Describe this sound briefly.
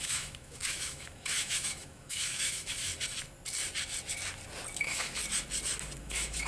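Stone pestle grinding on a stone mortar (ulekan on cobek), crushing wafer sticks into a soft, damp turmeric paste: repeated gritty rubbing strokes of stone on stone, uneven in pace.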